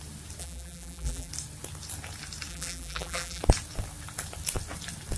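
Snake gourd slices sizzling in hot mustard oil in a wok, with scattered crackles and pops. A sharp knock sounds just before four seconds in, with a few smaller ones near the end.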